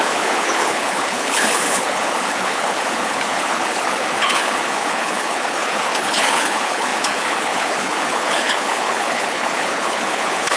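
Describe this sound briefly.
Steady rushing of a flowing river.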